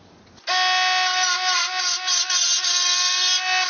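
A 24 V DC mini lathe's motor starts suddenly about half a second in and runs with a steady whine. A hand chisel scrapes at the spinning wooden blank in irregular strokes, turning it down.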